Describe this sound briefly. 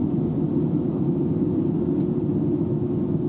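Steady cabin noise of an Airbus A320 on its descent, heard from a window seat over the wing: a constant low rumble of engines and airflow, with a few faint clicks.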